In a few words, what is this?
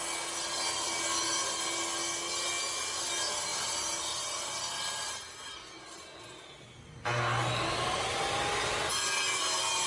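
power saw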